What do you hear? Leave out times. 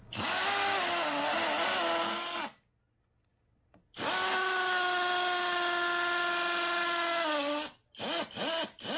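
Nanwei cordless drill boring a hole into a wooden plank.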